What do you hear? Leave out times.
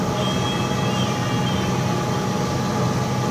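A steady mechanical hum with a few constant tones, broken by brief rustles of paper sheets being handled and swapped several times.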